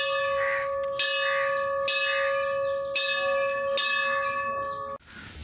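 A bell struck about five times, roughly once a second, each strike renewing a steady ringing tone, then cutting off abruptly shortly before the end.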